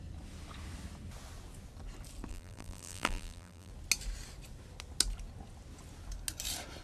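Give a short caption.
Eating utensils scraping and clicking against a dish.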